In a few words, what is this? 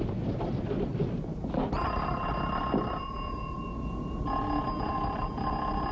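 telephone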